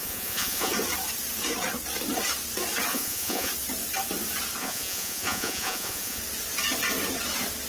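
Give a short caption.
A flat metal spatula scrapes and stirs grated cauliflower, carrot and chopped capsicum around a large aluminium pot in irregular strokes. The vegetables sizzle in hot oil as they sauté.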